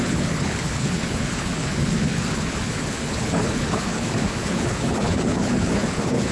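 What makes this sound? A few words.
rain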